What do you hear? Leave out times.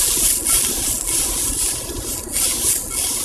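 Shrimp and vegetables sizzling in a hot wok as they are stir-fried, a steady hiss broken by short scrapes as tongs turn the food and the wok is tossed.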